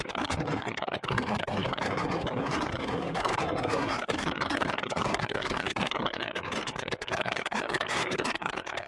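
Strong wind of about 50 miles an hour buffeting the microphone: a loud, continuous rush with a heavy low rumble.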